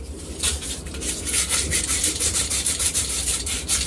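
Abrasive paper rubbed back and forth over the end of a copper gas pipe, quick even scraping strokes starting about half a second in, cleaning the pipe end for a compression olive.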